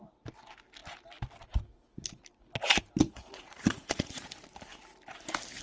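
Crinkly plastic wrapping on trading-card packaging being torn and crumpled by hand, in quick crackling bursts that get louder and busier about halfway through.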